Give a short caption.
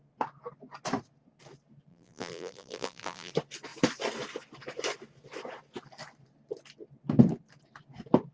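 Trading cards being handled at a table: scattered clicks and taps.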